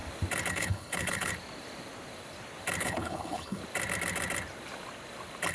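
Camera shutter firing in rapid continuous bursts: several quick runs of clicks, each under a second long, with short pauses between them.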